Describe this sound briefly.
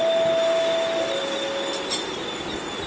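Avanti West Coast Class 390 Pendolino electric train running past on the platform road.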